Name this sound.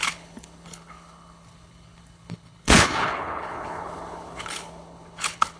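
rifle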